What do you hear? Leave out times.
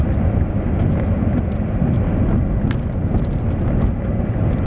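A vehicle driving slowly up a rough dirt track, heard from inside the cab: a steady low rumble of engine and tyres on dirt, with small clicks and knocks throughout.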